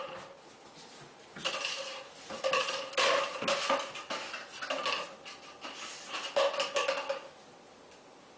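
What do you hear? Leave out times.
Cardboard paper towel tube knocking and rolling on a tile floor as a puppy pounces on it and bats it about.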